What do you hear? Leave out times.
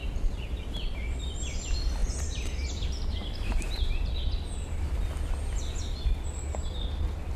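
Wild birds chirping and singing in many short, high calls, scattered all through, over a steady low rumble.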